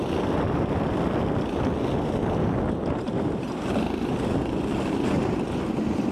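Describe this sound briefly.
Small single-cylinder 6.5 hp clone engine driving a homemade tracked sled, running hard.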